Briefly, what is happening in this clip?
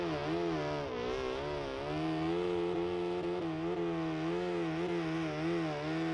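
Modified 1500cc garden-tractor engines at full throttle pulling a weight-transfer sled. The first holds a steady high-revving note.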